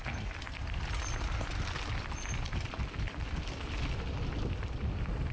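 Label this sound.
wind noise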